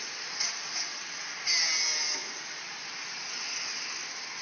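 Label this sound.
welding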